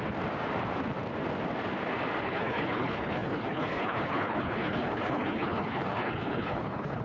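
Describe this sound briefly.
Airliner engines making a steady rush of noise, with wind buffeting the microphone.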